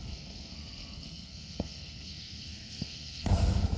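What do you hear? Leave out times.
Aerial firework shells bursting: a series of sharp bangs at irregular intervals.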